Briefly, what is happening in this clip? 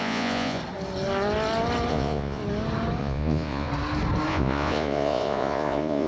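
Nissan S13 drift car's engine revving up and down over and over as it slides sideways, with the rear tyres squealing under wheelspin.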